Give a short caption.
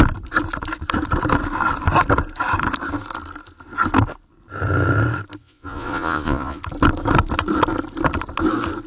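Underwater handling noise of the camera and speargun: rubbing, scraping and knocking against them as the diver moves down onto the rocky bottom.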